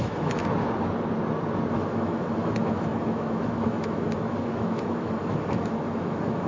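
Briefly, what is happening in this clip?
Steady road and engine noise of a car driving.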